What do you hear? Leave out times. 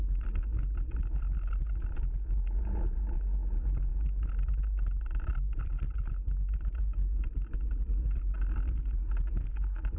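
Heavy, steady wind rumble on a camera's microphone during a fast mountain-bike descent, mixed with the constant rattle and knocking of the bike jolting over a rough dirt trail.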